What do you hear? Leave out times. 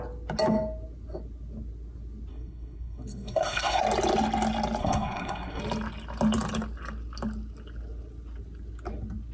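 A metal saucepan and a drinking glass being handled on a counter, with several sharp knocks and clunks. There are also stretches of a milky drink being poured from the saucepan into the glass.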